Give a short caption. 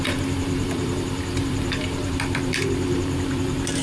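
Pakoras deep-frying in a wok of oil with a steady hum, broken by a few short, sharp clicks of a wire mesh skimmer knocking against the wok as the fried pakoras are lifted out.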